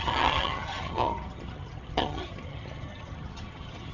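Metal spatula stirring and scraping thick rendang around an aluminium wok. There is a wet scrape in the first second, a shorter one after it, and a sharp clink of spatula on pan about two seconds in.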